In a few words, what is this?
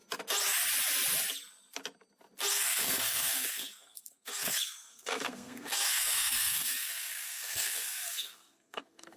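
power tool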